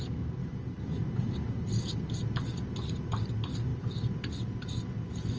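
Bristle paintbrush swishing gesso across a masonite board in quick back-and-forth strokes, faint and scratchy. After a short pause early on, the strokes come steadily about three a second.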